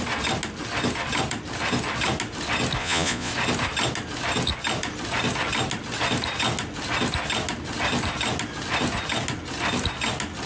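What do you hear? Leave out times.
Senfeng FLK120 automatic face mask making machine running, with a steady rhythmic clatter of quick clicks and knocks from its moving mechanisms as it turns out masks.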